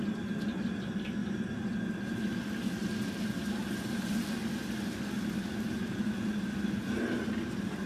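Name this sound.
wok burner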